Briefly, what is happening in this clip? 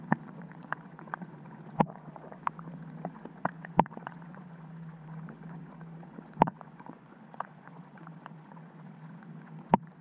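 Underwater sound heard through a camera submerged in shallow pond water.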